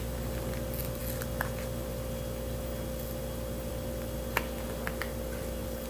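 Steady low electrical hum with a few faint ticks, the clearest about two-thirds of the way in, from a metal pick and a stencil mask being peeled off vinyl upholstery.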